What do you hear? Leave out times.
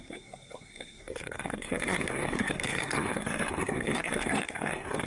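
Scuba regulator exhaust: a diver breathing out in long bubbling bursts, with short quieter pauses for each in-breath.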